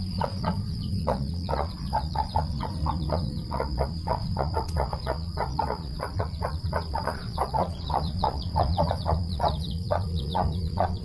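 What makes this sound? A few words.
chicken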